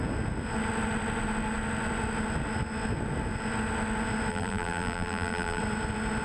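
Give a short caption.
A small aircraft's engine runs in a steady drone with wind rushing past, heard from on board.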